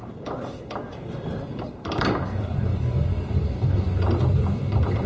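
Foosball ball and plastic men on a Tornado foosball table clicking and knocking during play, in a few separate strikes, the loudest about two seconds in.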